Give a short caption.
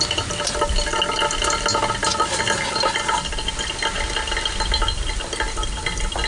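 Hot water pouring in a thin stream from a gooseneck kettle onto coffee grounds in a paper pour-over filter, with the brewed coffee trickling and dripping into the mug below. A steady ringing tone runs through the pour, and a few sharp clicks stand out.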